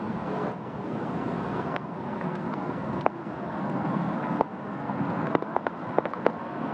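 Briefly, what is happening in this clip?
Steady rain falling on leaves, a gravel path and a puddle: a constant hiss with scattered sharper drop taps.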